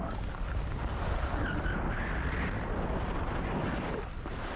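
Skis scraping and hissing over packed snow on a downhill run, with wind rumbling on the microphone.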